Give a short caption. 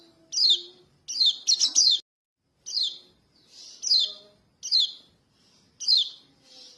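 Juvenile yellow white-eye (kecial kuning) calling for its parents.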